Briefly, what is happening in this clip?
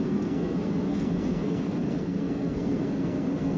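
Moscow Metro 81-760/761 'Oka' train running at steady speed, a continuous rumble of wheels on rail with no breaks.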